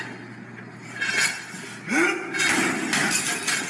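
Gym weights crashing and clanging as a man in a rage throws a barbell about: a sharp crash at the very start, then more metal clattering, with a yell in the middle. A steady low hum runs underneath.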